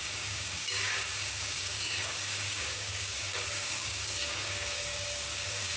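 Besan-batter-coated peanuts deep-frying in hot oil in a kadhai on low flame, a steady sizzle. A metal slotted spoon clicks sharply against the pan about a second in and again past three seconds.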